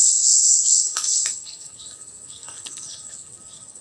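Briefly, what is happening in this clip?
Forest insects buzzing in a high, steady tone, with short bird chirps scattered through.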